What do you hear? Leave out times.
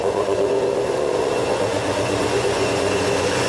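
Mazda FC RX-7's bridgeported 13B rotary engine idling with a rapid, choppy pulsing from the exhaust. The pulsing evens out into a steadier drone in the later part.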